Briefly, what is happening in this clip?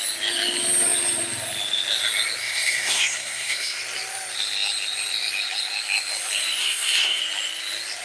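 Handheld angle grinder with a sanding disc running against a steel car coil spring, stripping its old paint: a steady motor whine under a harsh grinding hiss.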